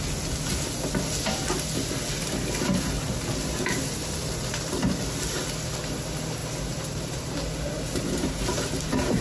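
Chorizo, onions and garlic sizzling in an Instant Pot on its sauté setting, with a spoon stirring and a few light knocks of the spoon against the pot.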